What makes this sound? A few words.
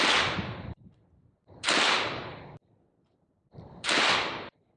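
pistol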